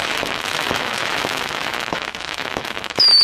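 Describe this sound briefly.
Weco Matrix 54-shot, 15 mm fan battery firing.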